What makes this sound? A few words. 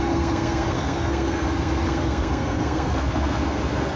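bulldozer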